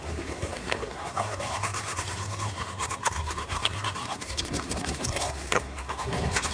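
Toothbrushes scrubbing teeth, a rapid run of short scratchy bristle strokes, the brushes loaded with a wet herbal tooth powder.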